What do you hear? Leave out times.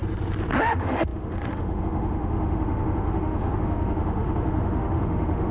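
A motor vehicle's engine running at a steady speed under a low road rumble.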